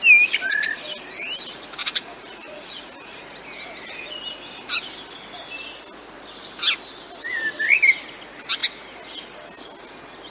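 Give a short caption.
Small songbirds chirping.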